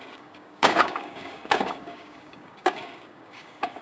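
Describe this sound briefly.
Wooden Wing Chun dummy being struck by hands and arms: a running series of sharp wooden knocks in irregular clusters, often two or three in quick succession, as the dummy's arms and trunk are hit.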